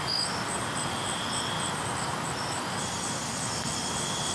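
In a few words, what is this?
insects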